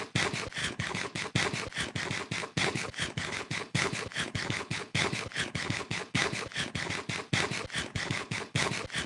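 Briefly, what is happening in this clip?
Fast, continuous crunching and smacking of a mouth biting kernels off a corn cob close to the microphone.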